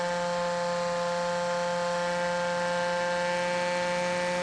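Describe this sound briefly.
The motor and propeller of a radio-controlled model plane, heard from a camera on board, running at a steady high-pitched buzz through flight.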